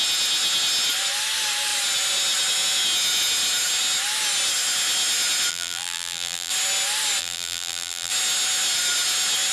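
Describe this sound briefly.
Corded angle grinder with a sanding disc running against a steel tank, its motor whine dipping briefly as it bites under pressure.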